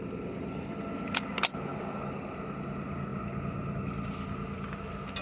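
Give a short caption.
A steady low engine hum with a few level tones, slowly growing louder, with a few sharp clicks over it.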